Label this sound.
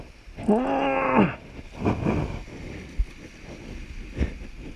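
human voice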